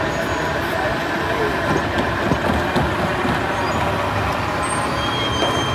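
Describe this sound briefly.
Train cars rolling past, a steady rumble of steel wheels on rail with faint held squealing tones.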